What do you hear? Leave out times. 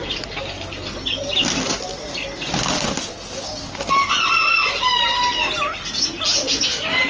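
A rooster and another bird flapping their wings in bursts as they spar.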